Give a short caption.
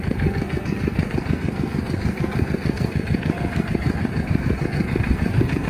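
Steady low rumble of wind buffeting an outdoor microphone, fluttering unevenly in loudness.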